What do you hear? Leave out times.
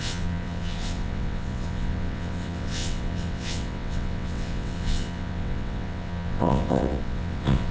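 Handling sounds of an unglazed ceramic lamp body being sponged with water: water dripping and sloshing in a plastic bowl, and light knocks of the ceramic piece set down on the stone countertop.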